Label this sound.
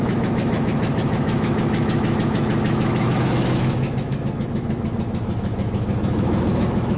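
diesel engine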